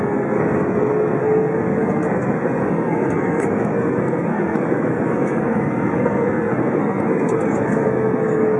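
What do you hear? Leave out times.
Cabin noise of an Alitalia Airbus A319 on approach, heard from a window seat by the wing: a steady roar of airflow and engine with a constant engine hum.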